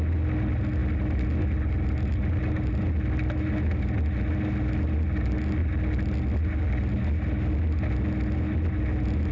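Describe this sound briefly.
250 hp Evinrude outboard on an aluminium Anytec 750 SPD boat running at cruising speed: a loud, steady engine drone mixed with the rush of water and wind.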